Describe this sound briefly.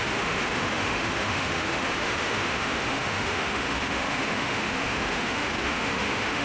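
Heavy rain pouring down steadily, falling on translucent corrugated roof panels.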